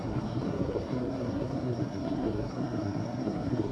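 Steady low electrical hum and hiss, with a thin high-pitched whine above it: the constant background noise of running bench test equipment.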